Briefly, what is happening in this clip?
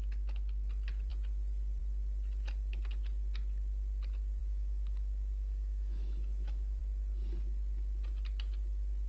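Typing on a computer keyboard: a run of irregular key clicks over a steady low hum.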